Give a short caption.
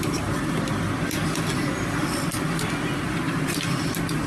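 Plastic Lego bricks clicking and knocking as they are handled and pressed onto the model, a scattering of small sharp clicks over a steady low hum.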